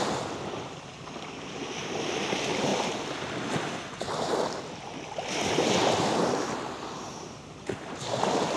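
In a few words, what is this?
ocean waves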